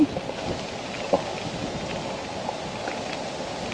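Steady, quiet outdoor background noise, an even hiss with no clear source, with one faint click a little over a second in.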